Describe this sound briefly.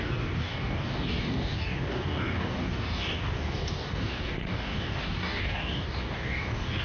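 Steady rushing hiss of a small forest stream with birds calling and chirping over it in short repeated phrases, some rising and some falling in pitch.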